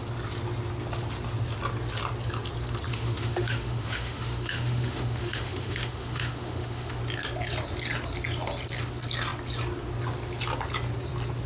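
A small dog chewing an ice cube: irregular sharp crunches and clicks as the ice breaks, over a steady low hum.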